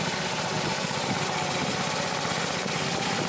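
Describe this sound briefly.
Tractor engine running steadily and loudly close by, with a fast, even pulsing beat that does not let up.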